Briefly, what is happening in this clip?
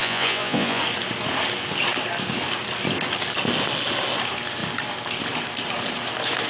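Hoofbeats of a ridden American Paint Horse mare on the sand footing of an indoor arena: an uneven run of soft thuds and clicks, first at a lope.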